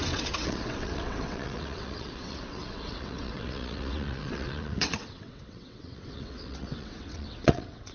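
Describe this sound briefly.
Stunt scooter wheels rolling over rough pavement, with several sharp clacks of the scooter striking the ground.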